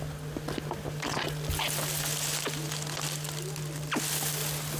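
Scattered light clicks and knocks, with hissing rustles about two seconds in and again near the end, over a steady low hum.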